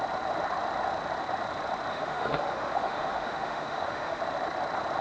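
Boat's motor running steadily, with a single short knock about two and a half seconds in.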